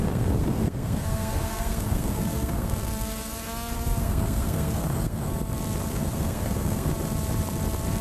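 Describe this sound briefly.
Small electric motor and propellers of an FPV drone whining, picked up by its onboard camera, the pitch dipping and rising with the throttle.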